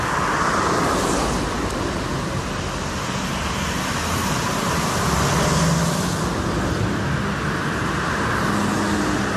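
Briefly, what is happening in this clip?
Street traffic and trams.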